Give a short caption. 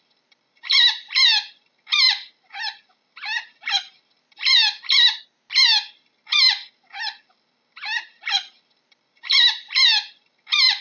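Chinchilla calling.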